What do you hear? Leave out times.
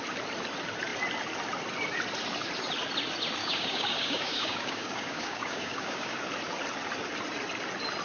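Running stream: a steady trickling rush of water.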